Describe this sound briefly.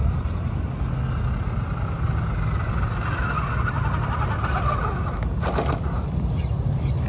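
Steady wind noise on the microphone.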